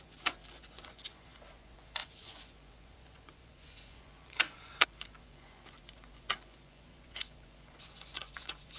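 Scattered small clicks and taps from handling the opened metal chassis of a small CRT video monitor and working at its rear-panel connector: about seven sharp clicks, a second or so apart, over a faint steady hum.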